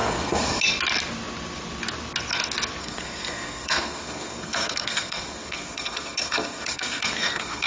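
Small metal clicks and taps of a screwdriver on a screw being threaded into an outboard carburetor body, coming irregularly in short clusters.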